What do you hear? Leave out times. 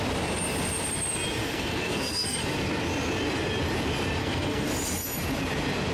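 Autorack freight cars rolling past: a steady rumble of steel wheels on rail, with brief high-pitched wheel squeals coming and going throughout.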